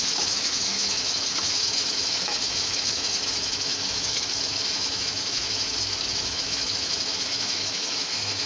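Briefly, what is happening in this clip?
Yogurt-marinated chicken sizzling and frying as it goes into hot oil with fried onion-and-spice masala, a steady frying hiss.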